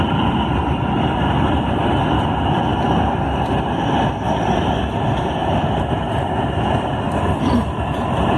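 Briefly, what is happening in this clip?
Steady engine and road noise inside a minibus cruising along a highway.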